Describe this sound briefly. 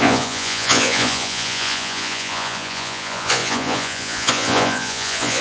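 A metal spatula stirring and scraping a samosa filling of diced potato and peas around a kadhai as it fries, over a steady sizzle. Several sharp scrapes against the pan.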